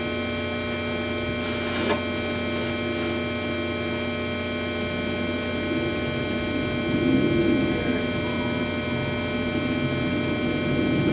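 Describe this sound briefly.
Steady electrical hum made of several constant tones.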